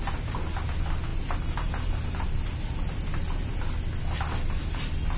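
Whiteboard duster wiping across the board, a faint scrubbing with small scattered scuffs. A steady high-pitched tone and a low hum carry on underneath.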